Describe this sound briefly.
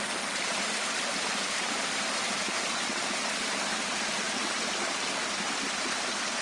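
Small forest brook running over its bed: a steady rushing noise.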